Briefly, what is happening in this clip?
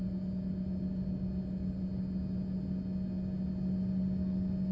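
Cabin sound of an Embraer ERJ-135 regional jet taxiing: the rear-mounted Rolls-Royce AE 3007 turbofans hum steadily at idle over a low rumble.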